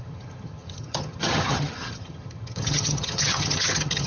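Trading-card pack wrappers crinkling and tearing as packs are ripped open, in several short rustling stretches, with a sharp click about a second in.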